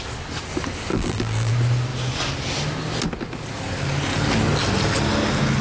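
Folding jump seat of a 1950 Chrysler Crown Imperial limousine being pulled out and set up. Its hinged metal brackets give a couple of light clicks about a second in and a sharp click about three seconds in, over a low steady rumble.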